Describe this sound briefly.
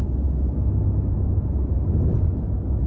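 Car driving at highway speed: a steady low rumble of tyre and engine noise.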